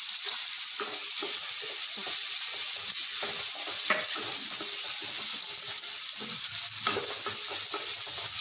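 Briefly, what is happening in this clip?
Chopped onions sizzling in hot sesame oil in a kadai.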